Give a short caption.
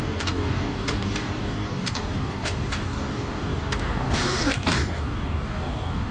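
Eggs cracked one after another on the rim of a large karahi of hot fat, a string of short sharp cracks, with the eggs sizzling and bubbling as they hit the fat. Under it runs a steady low rumble.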